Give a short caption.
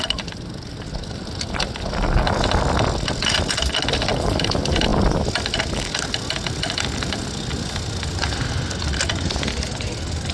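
Oslo city bike being ridden: many rattling clicks and knocks from the bike, with wind rumbling on the microphone.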